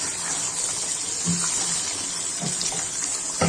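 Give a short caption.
Chicken pieces frying in separated oil in a metal handi pot, sizzling steadily, with scattered knocks and scrapes of a wooden spatula stirring against the pot. The oil coming free of the masala marks the bhuna stage, when the dish is nearly done.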